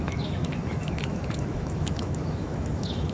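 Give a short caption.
A cat chewing wet cat food from a metal dish, a steady run of short moist clicks from its jaws and tongue. Birds chirp a few times behind it.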